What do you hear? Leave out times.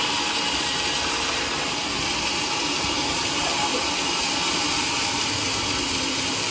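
Vertical band sawmill cutting lengthwise through a teak log: the blade and the mill's machinery make a steady loud hiss and whine.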